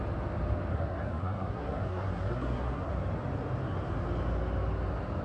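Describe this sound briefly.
Big diesel engines of mining haul trucks running as they drive past.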